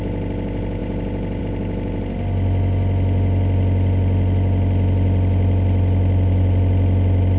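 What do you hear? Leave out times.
Yanmar ViO57 mini excavator's four-cylinder diesel engine running, heard from inside the cab.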